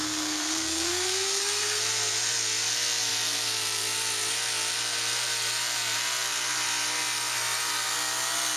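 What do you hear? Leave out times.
Hot rod pulling tractor's engine running hard at high revs under load as it drags the pulling sled.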